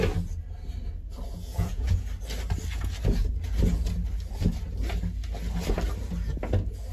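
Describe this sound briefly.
French bulldog scuffling and rubbing itself on a chipboard floor and walls: irregular scraping of claws and body on the wood, broken by bumps and knocks.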